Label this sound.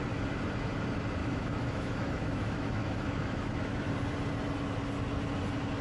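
background hum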